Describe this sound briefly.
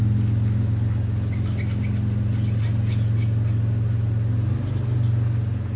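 Toyota 4Runner's 3.4-litre 5VZ-FE V6 idling steadily as the front wheels are turned toward full lock.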